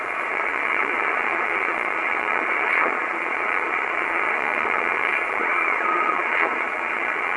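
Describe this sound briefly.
Icom IC-R8500 communications receiver in upper-sideband mode being tuned across the 24 MHz shortwave range: a steady hiss of band noise, with a few brief whistles as carriers slide past the dial.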